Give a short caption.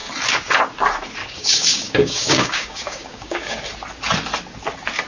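Scissors cutting through folded origami paper: a series of faint, irregular snips, with soft paper rustling between them.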